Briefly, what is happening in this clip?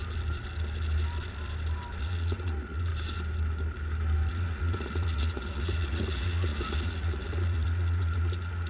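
Airflow buffeting the microphone of a camera on a hang glider in flight, a loud steady low rumble with a hiss over it. Faint short rising beeps, typical of a flight variometer, come and go through it.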